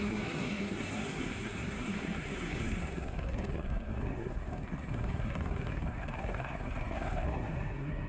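Helicopter taking off, its rotor and turbine engine running with a fast, steady beat of the blades. Toward the end it is heard from inside the cabin as a steadier low drone.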